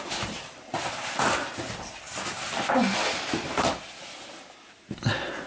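Interlocking foam floor tiles being handled and pressed together on a wooden floor: irregular scuffs and rubbing in short bursts, with a brief squeak about two and a half seconds in.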